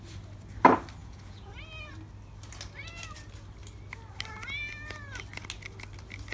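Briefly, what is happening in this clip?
Repeated short, high-pitched animal calls that rise and fall in pitch, about a dozen of them.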